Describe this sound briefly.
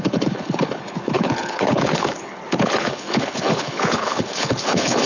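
Horse hoofbeats at a run.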